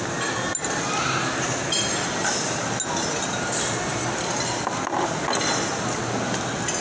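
Metal spoon and fork clinking and scraping against a bowl while eating, a few sharp clinks scattered through, over a steady background of crowd noise.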